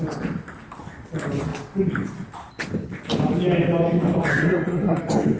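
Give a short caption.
A table tennis ball clicking off the table and the players' bats in rallies, a string of short, sharp clicks.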